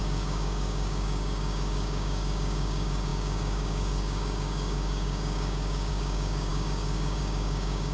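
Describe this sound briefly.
Steady machine hum from a diode laser cutter mounted on a DIY CNC mill.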